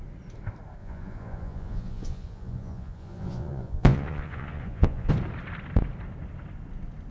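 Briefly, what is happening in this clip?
Battlefield artillery explosions.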